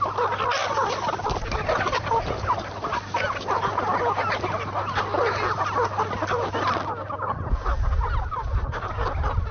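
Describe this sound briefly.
A large flock of free-range chickens clucking all together, many overlapping calls at once.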